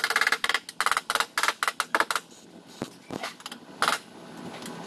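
Hand hammer striking steel on a car's inner wheel arch and body panel, a rapid run of ringing metallic blows for about two and a half seconds, then a few spaced single strikes.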